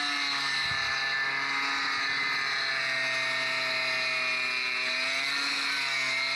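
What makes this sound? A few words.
angle grinder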